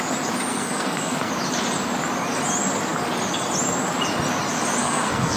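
Steady outdoor background noise with several faint, short high chirps scattered through it.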